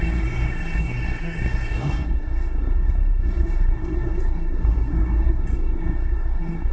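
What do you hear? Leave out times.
Steady low traffic and engine rumble with a constant hum, heard from a moving vehicle in city traffic.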